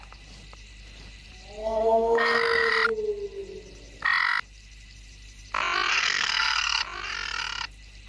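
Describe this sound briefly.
Coelophysis dinosaur calls, as voiced for the documentary: a string of about seven short, rough calls.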